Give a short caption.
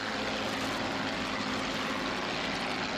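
Airbus A400M's four turboprop engines with eight-bladed propellers at takeoff power, a loud steady propeller drone as it rolls and lifts off.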